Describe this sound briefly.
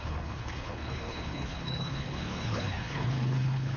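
Downtown street ambience of car traffic.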